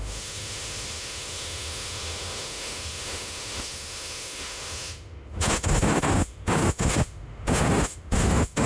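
Handheld steam-cleaning gun of a mobile steam-wash unit hissing steadily for several seconds, then, after a short gap, fired in quick, loud blasts of steam, about two a second, onto car floor carpet.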